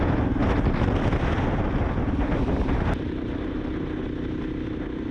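KTM 500 EXC-F dual-sport motorcycle riding, its engine mixed with heavy wind noise on the microphone. A little over two and a half seconds in, the sound drops suddenly to a quieter, steadier engine hum.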